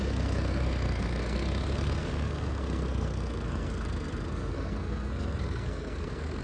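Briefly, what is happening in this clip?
Tractor diesel engine running steadily while pulling a karah (soil-levelling scraper) across a field.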